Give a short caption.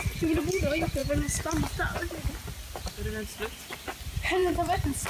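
Low wind noise on the microphone, with indistinct voices of adults and children talking.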